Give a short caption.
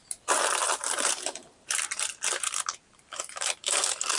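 Packaging rustling and crinkling in about five short bursts as the contents of a box of wrapped Japanese snacks are handled.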